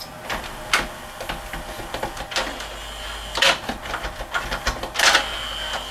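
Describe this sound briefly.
JVC XL-M407 CD changer's cartridge mechanism pulling a disc from the six-disc magazine and loading it.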